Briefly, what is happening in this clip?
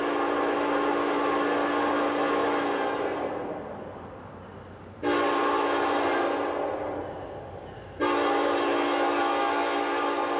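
Norfolk Southern SD70M diesel locomotive sounding its Nathan K5LLA multi-chime air horn.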